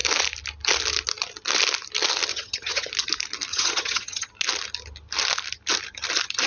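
Clear plastic bag crinkling as hands squeeze and turn a foam squishy toy sealed inside it: an uneven run of short crackles.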